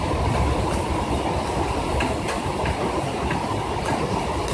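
Heavy rain drumming on a window ledge and on the body of the phone recording it: a steady, dense low rumble of drops, with a handful of sharper single drop taps in the middle.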